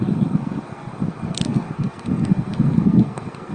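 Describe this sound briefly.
Fingers handling small plastic LEGO bricks close to the microphone: irregular rubbing and muffled knocks, with a few sharp plastic clicks as pieces are pressed together.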